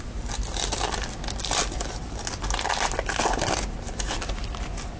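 A trading-card pack wrapper being torn open and crinkled: a run of irregular rustling rips, with the sharpest tears near the middle.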